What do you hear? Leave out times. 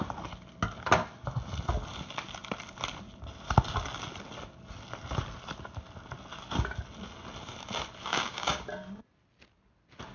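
Plastic mailer bag and bubble wrap crinkling and rustling as a parcel is cut open with scissors and the wrap is pulled off, with scattered sharp snips and clicks.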